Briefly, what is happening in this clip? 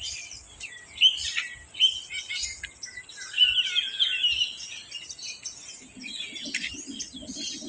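Several songbirds chirping and singing in the trees, short calls and warbled phrases coming in clusters.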